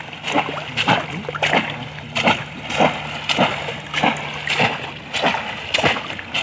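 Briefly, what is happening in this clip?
Bamboo cone fish traps (polo) slammed down again and again into shallow muddy water.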